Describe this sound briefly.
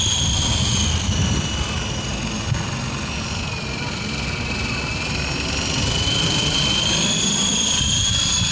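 Esky Big Lama coaxial RC helicopter in flight: the high whine of its battery-powered electric motors and rotors, wavering up and down in pitch as the throttle changes.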